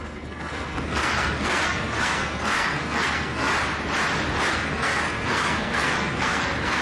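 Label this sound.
applause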